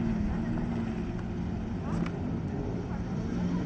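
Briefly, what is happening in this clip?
Voices talking, unclear and not close, over a steady outdoor background hum.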